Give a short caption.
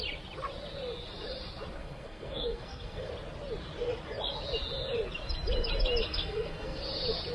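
Songbirds singing.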